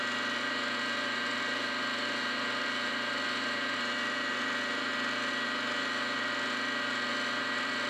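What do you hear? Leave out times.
Milling machine running steadily under power feed while a fly cutter takes a facing pass across a steel jaw blank: an even machine hum with a steady whine.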